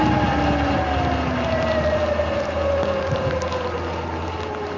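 Sur-Ron electric dirt bike's motor and chain drive whining, the pitch falling steadily as the bike slows, over a steady rush of tyre and wind noise.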